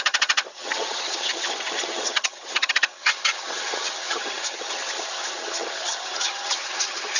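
Rapid, even ratcheting clicks from a hand tool working the cowl lacing's fasteners: a run of about a second at the start, and a shorter run about two and a half seconds in.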